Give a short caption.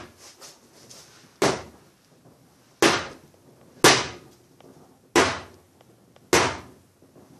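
LSSPF leaf-spring flap propulsion unit under a pedal kayak, run with no load.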